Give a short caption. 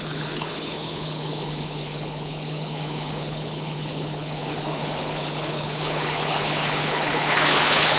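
Touch-free automatic car wash spraying the car during its soak stage, heard from inside the car's cabin as a steady hiss of water over a constant low hum.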